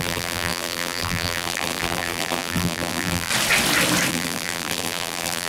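Mallard hen and ducklings calling: a quick run of short, evenly repeated calls through the middle, over a steady wash of trickling pool water.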